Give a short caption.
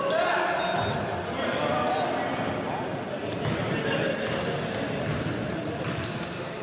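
An indoor basketball game: the ball bouncing on the hardwood court amid players' shouted voices, all echoing in the large gym.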